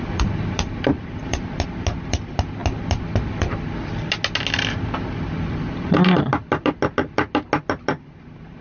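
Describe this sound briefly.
Metal clicks and clinks from handling the metal housing of a Banshee alarm padlock as it is taken apart.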